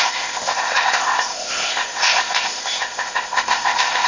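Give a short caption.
Irregular sharp metallic clinks and clanks of barbell weight plates during a set of heavy back squats.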